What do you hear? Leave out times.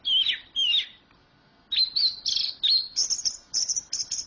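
Caged cucak ijo (green leafbird) singing in full voice.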